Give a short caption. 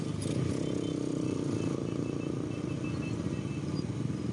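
Small motorcycle engines running steadily as a convoy of motorcycles rides along, heard from a moving motorcycle with road and wind noise.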